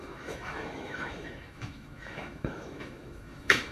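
Phone being handled while it films: faint rustling and a few soft clicks, then one sharp click about three and a half seconds in as the phone is tilted.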